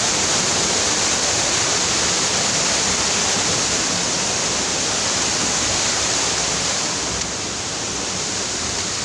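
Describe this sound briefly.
Waterfall.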